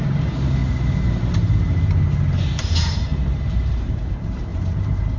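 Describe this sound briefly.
Yellow Coach bus's Detroit Diesel two-stroke engine running on the road.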